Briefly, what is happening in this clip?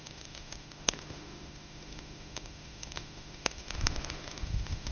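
Heap of dry weeds and grass burning, crackling faintly with irregular sharp pops.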